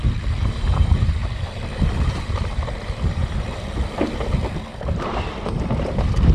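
Mountain bike rolling fast over a rough dirt trail: tyres rumbling, frame and components rattling with scattered knocks, and wind rushing over the microphone.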